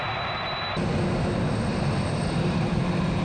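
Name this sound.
jet engine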